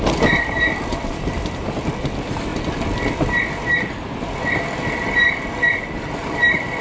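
Disc brakes on a Cyrusher Ranger fat-tyre e-bike squealing as they are applied downhill: a high-pitched squeal that comes and goes in short pulses many times, over the low rumble of the ride. The squeal is "bloody terrible", and the brakes are due for replacement.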